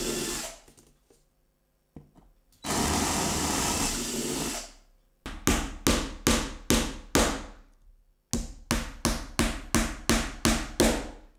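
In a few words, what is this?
drill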